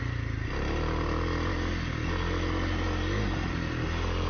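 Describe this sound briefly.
A 2020 Kawasaki KLX300R dirt bike's single-cylinder four-stroke engine running under way, its revs rising and falling.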